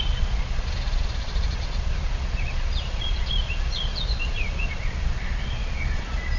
Berlin, Buch, Mittelbruch / Torfstich - wetland, nature reserve
20:00 Berlin, Buch, Mittelbruch / Torfstich 1
Deutschland, 18 June 2020, 20:00